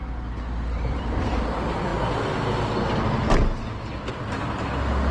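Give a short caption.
Steady wind rumble on the microphone.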